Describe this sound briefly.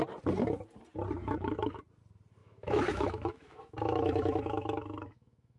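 Lion roaring and growling.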